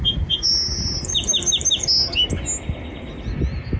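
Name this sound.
songbird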